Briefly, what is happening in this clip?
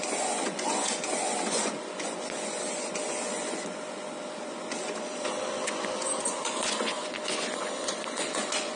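HP Designjet 130 inkjet printer printing a printhead alignment pattern.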